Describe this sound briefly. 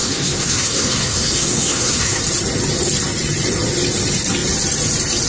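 Tap water running steadily into a stainless steel sink as metal nail tools are rinsed and scrubbed under the stream.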